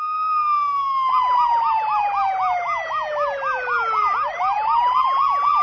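Police siren: a long wail that slides slowly down in pitch and, about four seconds in, sweeps back up. A second, fast warbling siren joins about a second in, pulsing about four times a second.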